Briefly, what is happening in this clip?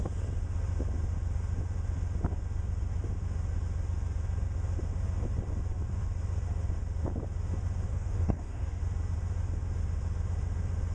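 Amtrak GE P42DC diesel locomotive running steadily with the train standing, a continuous low rumble.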